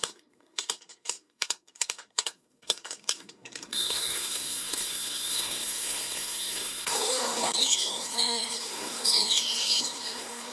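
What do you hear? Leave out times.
Hand frame saw rasping through a wooden board in quick repeated strokes.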